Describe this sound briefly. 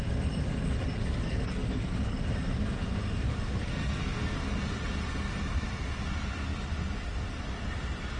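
Passenger train coaches rolling past, their wheels running on the rails with a steady low rumble.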